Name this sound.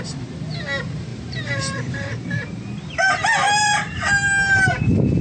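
chicken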